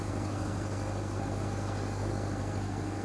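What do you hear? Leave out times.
Water-cooled Deutz diesel engine of a 1999 Kohler 80ROZS 80 kVA standby generator running steadily at its governed 1500 rpm.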